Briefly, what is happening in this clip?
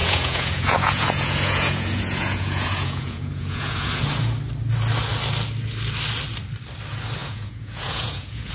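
Dry fallen leaves and dry bamboo leaves rustling and crackling in irregular bursts as they are scooped up by hand and pressed into a wicker basket.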